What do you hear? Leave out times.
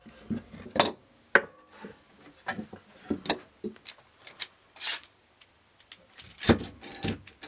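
Bar clamps being fitted and tightened across a panel of wooden boards: irregular knocks, clicks and scrapes of the clamp bars and jaws against the wood.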